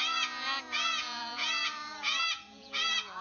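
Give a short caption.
Amazon parrot singing.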